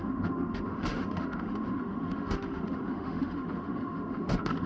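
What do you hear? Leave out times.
Riding noise from a moving bicycle.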